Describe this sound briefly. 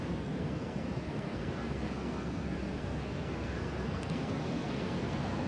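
Steady rushing storm wind with no thunderclap, heaviest in the low range.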